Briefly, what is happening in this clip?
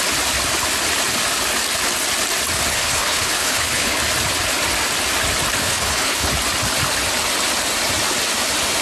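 Small woodland stream of rainwater running steadily over rocks and leaf litter, a continuous rushing and trickling.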